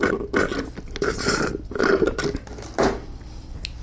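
Slurping through a straw from a paper fountain-drink cup: a handful of short, noisy sucks, the loudest about two and three seconds in.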